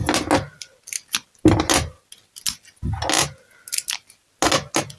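Plastic LEGO bricks clicking and clacking as they are pried off the frame around a set gelatin mould and put down on the table: sharp clicks and short knocks in four or five clusters, roughly a second and a half apart.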